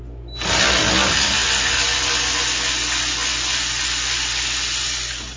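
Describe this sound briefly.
Cordless power ratchet with a 5/16 socket running as it spins out bolts.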